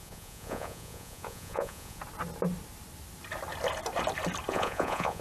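Water poured from a plastic jug into a stainless steel pot of broth, a continuous splashing trickle that starts about halfway through. It is preceded by a few sharp clicks, two of them loud, as things are handled.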